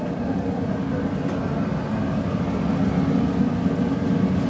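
Steady low roar of a commercial gas burner running at high flame under a pan of simmering gravy.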